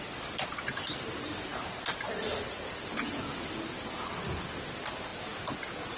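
Irregular clicking of computer keys, about a dozen clicks bunched near the start and then scattered, over a low steady hiss.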